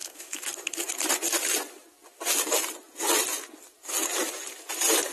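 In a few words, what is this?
plastic bag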